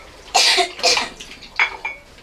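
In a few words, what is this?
cough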